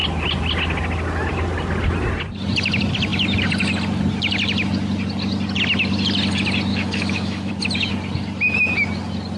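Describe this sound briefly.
A large mixed flock of migrating shorebirds peeping and calling.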